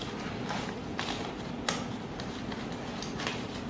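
Aluminium foil tray crinkling as fingers press slime down into it: a handful of short, sharp crinkles over a steady low hum.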